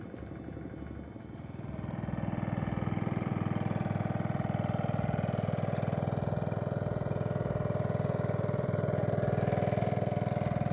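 Small petrol engine of a portable water pump running steadily, growing louder about two seconds in.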